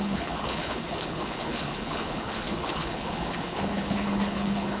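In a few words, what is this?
soldering gun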